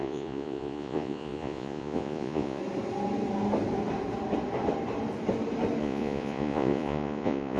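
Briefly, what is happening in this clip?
Izuhakone Railway Sunzu Line electric train running past.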